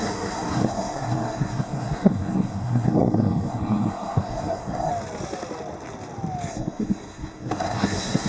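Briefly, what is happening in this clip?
Electric motor and propeller of a small radio-controlled P-51 Mustang model whining, its pitch rising and falling with the throttle.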